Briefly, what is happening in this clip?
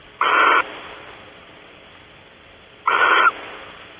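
Barn owl calling inside its nest box.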